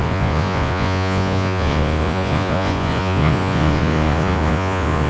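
Outboard boat motors idling at slow speed, a steady low rumble with no change in pace.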